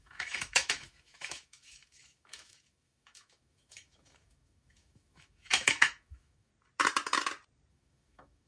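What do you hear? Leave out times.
Slime and its add-ins being pressed, stretched and mixed by hand, giving crackles, pops and clicks.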